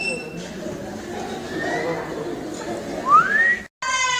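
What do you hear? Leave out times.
Voices from a stage and audience.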